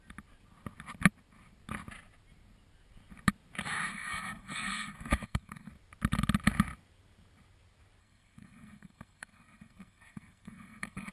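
Off-road vehicle engine revving hard in repeated bursts, the loudest about six and a half seconds in, with a sharp knock near the start and lighter revs later on.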